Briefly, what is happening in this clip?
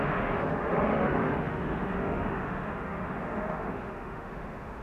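Air Canada Boeing 787's twin jet engines as the airliner climbs away after takeoff.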